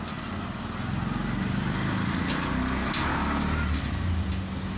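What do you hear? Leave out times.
Motor vehicle engine running.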